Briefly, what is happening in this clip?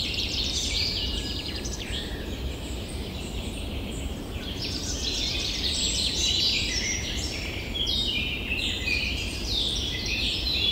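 Several small birds chirping and singing in a continuous chorus, busier in waves, over a faint steady low background noise.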